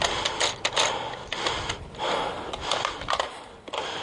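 Footsteps through dry fallen leaves and grass, heard as irregular rustling crunches mixed with sharp clicks and knocks.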